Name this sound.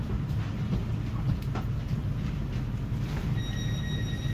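train door beeper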